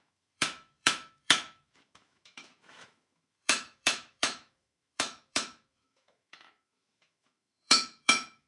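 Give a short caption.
Hand hammer striking a hot steel bar on the anvil face in groups of two to four blows with short pauses, each blow giving a sharp clank with a brief metallic ring, and a few lighter taps in between. The blows upset the bar to open a slit hole further.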